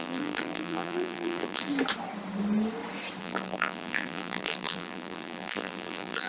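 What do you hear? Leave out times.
A metal cake spatula and a plastic scraper clicking and tapping against the cake board while cream frosting is smoothed onto a cake.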